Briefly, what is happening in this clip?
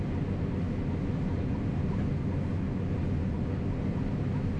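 Combine harvester running steadily while cutting soybeans, heard from inside the cab as a constant low machine drone.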